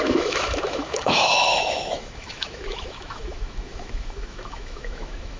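Water splashing at the surface beside the boat: a short rush of water about half a second in, then a louder splash about one and a half seconds in that fades quickly, as a fish swims off.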